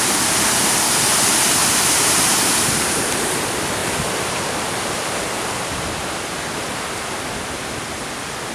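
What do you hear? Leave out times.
Swollen river torrent in spate, after heavy rain, pouring out of a karst cave mouth as white water.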